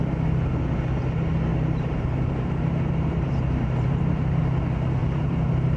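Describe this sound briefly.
Steady engine hum and road noise inside a moving tour coach's cabin.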